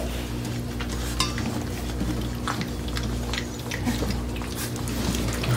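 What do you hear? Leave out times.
Several puppies lapping and smacking at soft gruel in a stainless steel puppy feeding saucer: faint, scattered wet clicks over a steady low hum.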